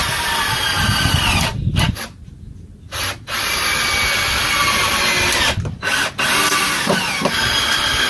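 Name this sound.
cordless drill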